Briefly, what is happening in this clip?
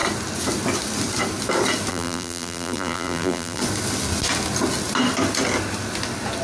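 A steel ladle stirring and scraping chopped onion, garlic, green chillies and ground spices frying in oil in a steel kadai, over a steady sizzle. The scrapes and knocks of the ladle on the pan come irregularly throughout.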